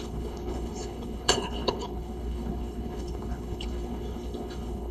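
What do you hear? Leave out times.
Eating sounds.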